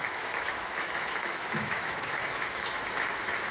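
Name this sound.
crowd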